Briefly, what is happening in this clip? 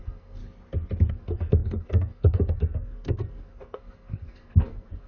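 Typing on a computer keyboard.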